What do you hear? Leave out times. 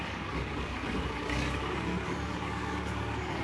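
Diesel engine of a mobile crane running steadily with a low drone.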